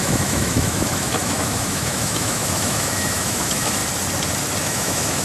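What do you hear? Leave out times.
Coal pouring from a conveyor-fed shiploader's chute into a ship's hold: a steady, even rushing noise.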